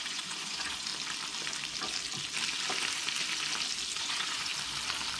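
Sea bass fillet frying skin-side down in hot salted butter and olive oil in a griddle pan: a steady sizzle.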